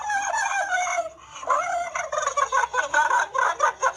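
A large dog making a weird warbling vocal noise. First comes one long wavering call, then after a short break a run of shorter, broken calls.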